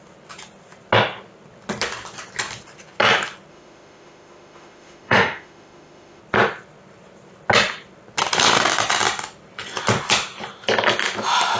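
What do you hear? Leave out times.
A deck of tarot cards being handled and shuffled: irregular sharp taps and slaps of the cards.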